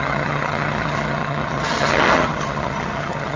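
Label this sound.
bus engine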